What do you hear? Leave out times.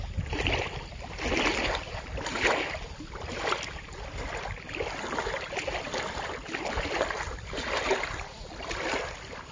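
Small waves lapping against a gravel shore, with wind rumbling on the microphone.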